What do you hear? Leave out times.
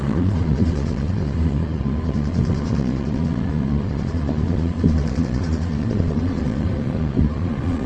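Class 717 electric multiple unit accelerating from a standstill, heard from inside the carriage: the traction motors' whine glides upward in pitch again and again over a low wheel and track rumble that grows louder as speed builds.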